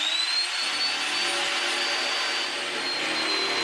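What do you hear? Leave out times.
Handheld electric sheet-metal shear cutting through a sheet-metal panel.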